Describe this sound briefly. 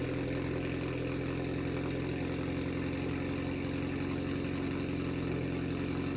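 Mitsubishi Lancer Evolution X's turbocharged 2.0-litre four-cylinder idling steadily, running on its freshly installed fuel surge tank system.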